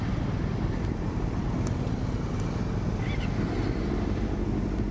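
Several motorcycle engines, the camera bike's Yamaha R6 among them, running steadily at low revs in a line of stopped or slow-moving bikes.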